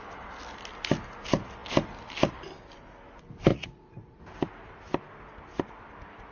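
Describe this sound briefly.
A cleaver chopping a green squash on a wooden cutting board.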